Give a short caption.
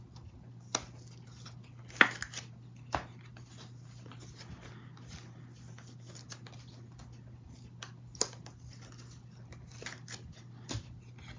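Baseball cards being slid into rigid plastic toploaders: faint, scattered clicks and rustles of card and plastic handling.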